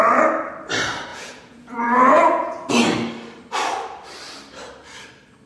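A man breathing hard under exertion during push-ups. He gives forceful exhales about once a second, and two of them come out as voiced grunts.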